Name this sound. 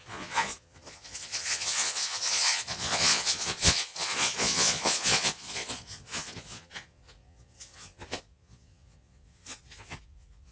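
card pack wrapper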